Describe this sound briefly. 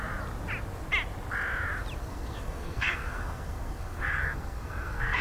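Daurian jackdaws calling.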